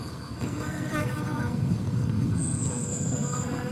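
Rainforest insects buzzing and trilling, with a steady high-pitched tone. Near the middle a thin, high whistle slides down in pitch and is the loudest sound.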